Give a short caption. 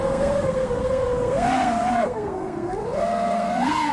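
Quadcopter drone's electric motors and propellers whining, heard from a camera on the drone itself, the pitch rising and falling continually with the throttle as it flies.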